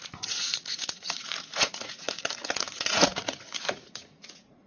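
Upper Deck Marvel Platinum trading-card pack wrapper torn open by hand and crinkling: a run of sharp crackles that dies away about four seconds in.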